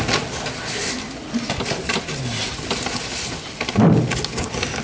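Rustling and scattered knocks as a painted puppet stage is handled: fabric curtains are taken down and its side panels are unfolded. There is a louder thump about four seconds in.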